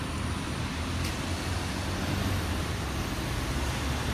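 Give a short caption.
Road traffic going by.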